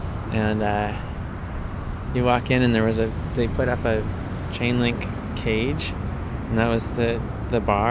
East Village, Calgary, AB, Canada - Punk Bars of the 80s
“This is my Village” explores narratives associated with sites and processes of uneven spatial development in the East Village and environs. The recorded conversations consider the historical and future potential of the site, in relation to the larger development of the East Village in the city.